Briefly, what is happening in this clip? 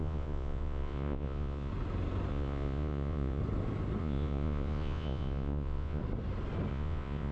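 Motorcycle engine running at a steady cruise while riding, with wind and road noise over it.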